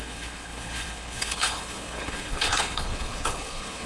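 A handful of light clicks and taps, scattered and irregular, over a faint steady hum and a low rumble; no engine is running.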